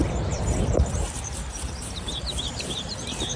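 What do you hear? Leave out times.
A large flock of birds in flight.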